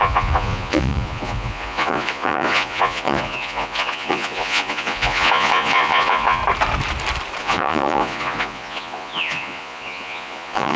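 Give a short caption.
Sharp wooden and metal knocks and chops from logs being handled and loaded onto a band sawmill.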